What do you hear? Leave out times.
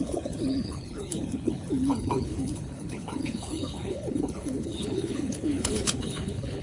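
A flock of racing pigeons cooing together in their loft, a continuous low burbling of overlapping coos.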